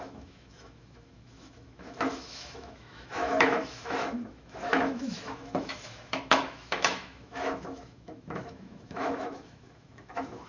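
Wooden lampshade-kit parts rubbing, scraping and knocking against each other as curved ribs are worked into the notched rings of the frame, with two sharp clicks a little past the middle.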